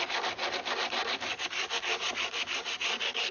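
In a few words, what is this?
sandpaper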